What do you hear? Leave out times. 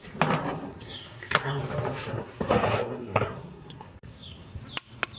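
Knocking and clattering of firewood fed into a wood-fired stove and of an aluminium basin, used as a lid on a large wok, being lifted off with metal tongs.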